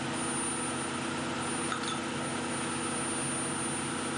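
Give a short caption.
Fishing trawler's engine running steadily under way, a constant drone with a steady high whine above it.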